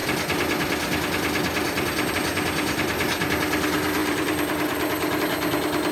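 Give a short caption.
A tumble dryer drum spun fast through a belt by a universal washing machine motor: a steady hum under a loud, continuous fast rattle as the drum bashes around.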